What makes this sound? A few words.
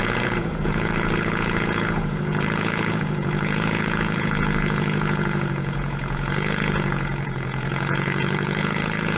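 car engine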